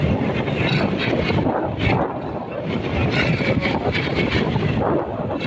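Wind buffeting the microphone over waves breaking and washing up a pebble beach: a loud, uneven rumble.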